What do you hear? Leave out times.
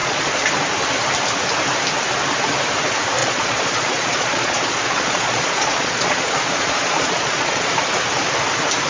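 Heavy rain falling steadily onto a flooded yard and garden foliage: a dense, even hiss of rain splashing into standing water, with now and then a sharper single drop tick.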